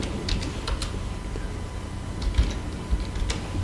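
Typing on a computer keyboard: a handful of faint, irregular key clicks as a short terminal command is entered, with a sharper click near the end.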